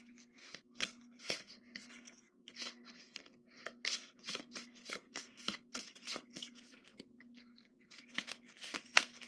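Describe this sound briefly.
Trading cards being handled and flipped through: irregular clicks, snaps and rustles of card stock.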